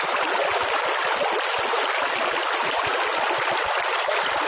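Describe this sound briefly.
Steady rush of flowing water, an even hiss with no breaks.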